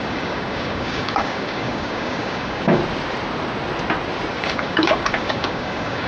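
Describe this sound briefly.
Handling noises of a clothes iron pressed onto a shirt on a padded ironing board.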